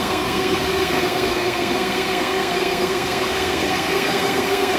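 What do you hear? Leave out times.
A CityRail double-deck electric suburban train passing close, with a container freight train rolling by on the farther track: steady rail rumble carrying several steady whining tones that grow stronger as the passenger train goes by.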